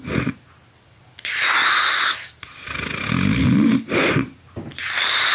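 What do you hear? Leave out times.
A sleeping man snoring loudly: several low snores on the in-breath, each swelling to a loud peak, alternating with breathy, hissing exhales, with short pauses between breaths.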